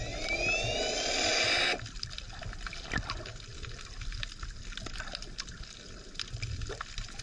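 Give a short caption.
Underwater sound picked up by a submerged camera.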